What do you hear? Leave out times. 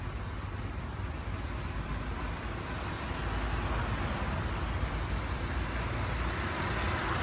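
A motor vehicle passing on the road.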